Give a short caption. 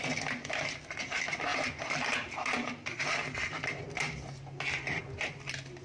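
Hands working lime wedges over raw cut crab pieces on a plastic plate.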